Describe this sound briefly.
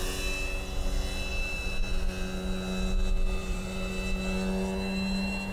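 Electric motor and 15x8 wooden propeller of an Avios Grand Tundra RC plane in flight.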